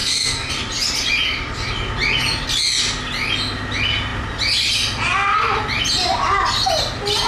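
Many aviary birds squawking and chattering, harsh calls following one another without a break.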